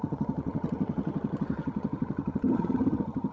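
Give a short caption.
Motorcycle engine running at low revs as the bike rolls slowly along.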